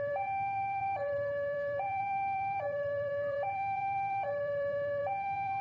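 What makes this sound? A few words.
crossing alarm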